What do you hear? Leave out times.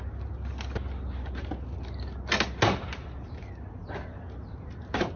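Irregular sharp knocks, clicks and scrapes from gloved hands and a tool working at a house's roof eave and soffit.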